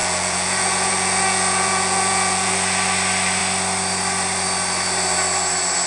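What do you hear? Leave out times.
Electric 450-size RC helicopter (Curtis Youngblood Rave 450) spooling up.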